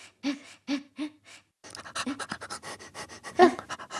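Dog panting: a few slower breaths about half a second apart, then quick rapid panting from about halfway through.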